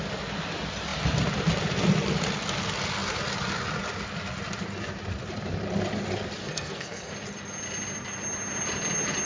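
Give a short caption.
Prewar Lionel O gauge sheet-metal toy steam train running past on three-rail track: a steady rumble and rattle of the wheels and cars.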